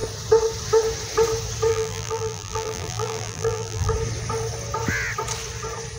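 A repeated animal call, a short pitched note about twice a second at a steady pace, with one brief higher chirp about five seconds in.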